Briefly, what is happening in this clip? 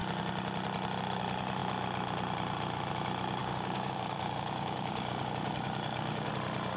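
1959 Stadion S11 moped's single-cylinder two-stroke engine idling steadily.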